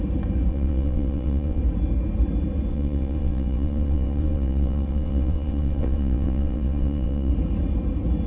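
Airbus A320 cabin noise on final approach: a steady, loud low rumble of engines and airflow, with a faint steady whine above it.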